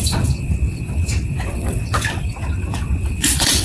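Water splashing, with a quick cluster of loud splashes near the end after a stretch of faint drips and ticks.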